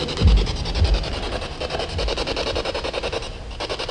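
Spirit box (ghost box radio) sweeping through stations: choppy static pulsing several times a second, with a brief break about three and a half seconds in.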